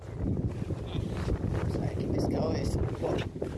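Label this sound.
wind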